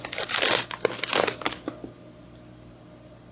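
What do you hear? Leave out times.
Holographic foil zip pouch crinkling as it is handled.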